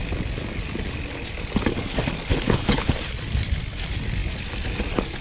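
Mountain bike riding down a leaf-covered trail: tyres rolling and crunching over dry leaves and stones, with a steady low rumble of wind on the microphone. Knocks and rattles from the bike over bumps come through, loudest in a cluster from about one and a half to three seconds in.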